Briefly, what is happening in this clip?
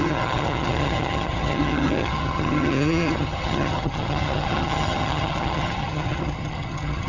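Off-road motorcycle engine revving under varying throttle, its pitch swinging up and down in repeated short bursts over a steady bed of engine and wind noise.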